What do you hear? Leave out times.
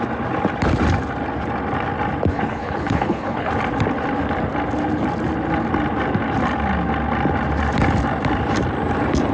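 Yard waste truck running with a steady whine, under irregular knocks and rubbing from the camera being handled.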